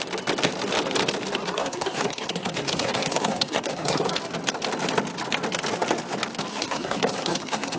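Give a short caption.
Hail pelting a car, heard from inside the car: a loud, steady, dense clatter of countless small impacts on the body and glass.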